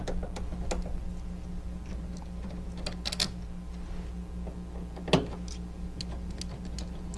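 Pliers clicking and scraping on the shipping retainer strap as it is worked off the compressor of a dehumidifier: scattered small clicks and taps, a quick cluster of them about three seconds in and a sharper click about five seconds in.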